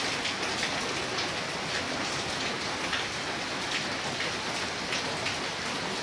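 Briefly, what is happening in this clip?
Steady rain falling on broad leaves.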